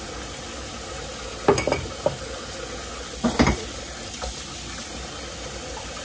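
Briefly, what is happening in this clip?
Dishes and cutlery being handled while cleaning a kitchen, with about half a dozen separate sharp clinks and clatters over a steady hiss.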